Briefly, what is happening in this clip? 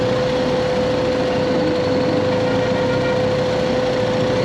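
BMW GS Adventure motorcycle engine idling in city traffic, with other vehicles passing and a steady hum under it.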